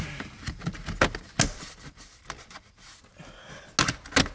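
Nissan Xterra's plastic kick panel being pressed and tapped back into place by hand: several sharp plastic knocks and clicks, the loudest about one and a half seconds in and three more close together near the end.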